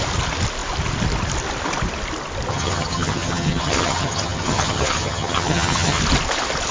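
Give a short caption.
River water rushing steadily.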